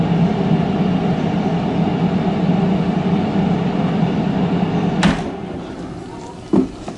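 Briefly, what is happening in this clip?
Power XL air fryer running with a steady fan hum.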